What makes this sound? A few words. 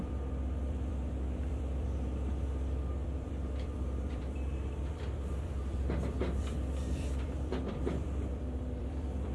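excavator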